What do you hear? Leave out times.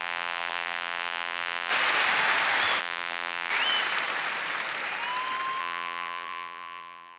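Large arena crowd applauding and cheering, with a few whistles, slowly dying down.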